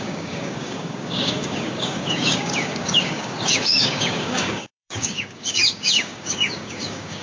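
Birds in the trees chirping, many short, high calls that sweep downward, over a steady outdoor hiss. The sound cuts out completely for a moment about four and a half seconds in.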